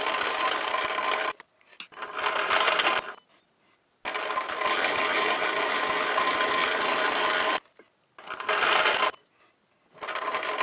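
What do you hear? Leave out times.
Small metal lathe running in back gear with a steady whining hum, started and stopped again and again during single-point thread-cutting passes.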